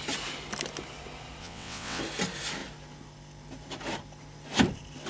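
Scattered light knocks, clicks and rubbing as loose car door glass and its window-regulator rail are handled inside the opened door, with one sharper knock about four and a half seconds in. The glass no longer seems to be gripped by the regulator.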